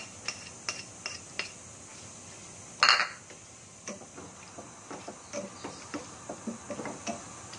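Quick sharp taps of a utensil against a plastic bowl as leaves are knocked out into a pan, one louder clatter about three seconds in, then a slotted spatula stirring through thick coconut-milk sauce in a stainless pan with soft knocks and scrapes.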